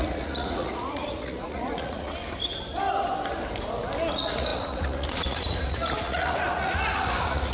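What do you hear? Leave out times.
Badminton play in an indoor hall: rackets striking a shuttlecock with sharp cracks and feet thudding on the wooden court, a few short shoe squeaks, over steady voices of players in the hall.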